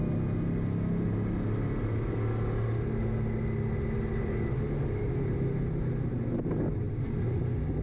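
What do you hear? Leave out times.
1965 Chevelle's engine running hard under load, heard from inside the cabin, its pitch rising and falling again and again as the car accelerates and slows.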